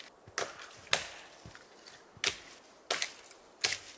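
Blade chopping into wood: about six sharp strikes at an uneven pace.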